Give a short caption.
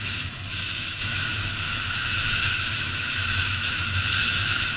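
Wind rushing over a helmet-mounted camera's microphone, mixed with tyres rolling and rattling on loose gravel as a downhill mountain bike descends at speed.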